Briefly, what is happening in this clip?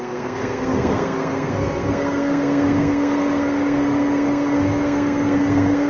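Two Blendtec blenders, a Designer Series and a Classic Series, running at high speed and liquefying whole greens and fruit into juice.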